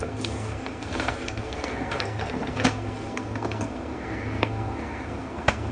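Plastic pouch of milk powder crinkling and crackling in the hand as powder is tipped out of it into a steel tumbler, with a few sharp clicks scattered through. A low steady hum runs underneath.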